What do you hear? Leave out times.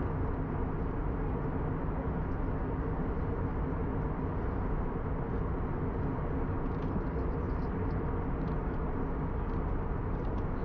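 Steady cabin noise inside an Airbus A321neo in descent: engine and rushing airflow blended into an even drone with a low steady hum.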